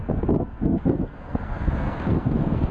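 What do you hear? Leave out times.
Wind buffeting the camera microphone in loud, uneven gusts.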